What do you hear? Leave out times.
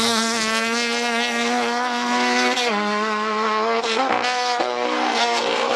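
Small racing car's engine revving hard at high rpm under full throttle, its pitch dropping at each of several gear changes.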